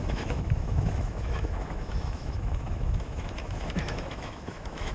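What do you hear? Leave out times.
Wind buffeting the microphone of a helmet-mounted camera during a fatbike descent on a snowy trail: a steady low rumble with scattered short clicks and rattles from the bike.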